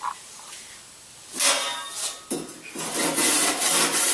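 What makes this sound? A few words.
handsaw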